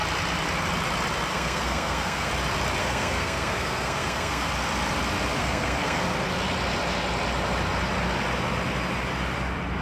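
Ship's engines running steadily in the engine room: a loud, constant drone with a low, evenly pulsing hum beneath it.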